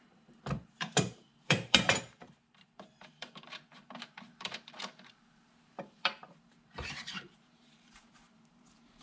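Knocks, clicks and scrapes of parts being handled as the belt-sanding assembly is worked loose from a Ridgid oscillating belt/spindle sander. The sander is switched off. The loudest knocks come between about a half and two and a half seconds in, and there is a rasping scrape near the end, over a faint steady hum.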